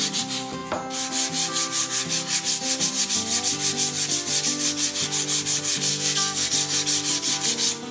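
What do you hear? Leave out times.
Hand sanding the edges of thin hardboard (pressed fibreboard) door panels with a small folded sheet of fine sandpaper.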